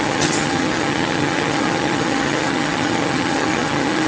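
Steady drone of boiler-house plant running: an even mechanical hum holding two constant tones, with a small click about half a second in.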